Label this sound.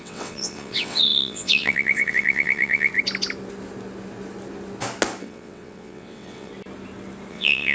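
birds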